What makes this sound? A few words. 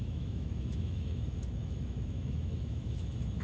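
train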